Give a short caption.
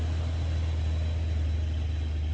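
Heavy diesel cargo truck engines pulling up a hill grade, a deep steady drone.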